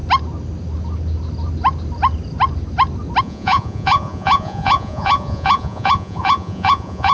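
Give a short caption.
White-breasted waterhen calls played through a small speaker as a trapping lure.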